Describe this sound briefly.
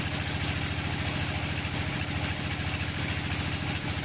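An engine running steadily at idle, an even low drone that does not change.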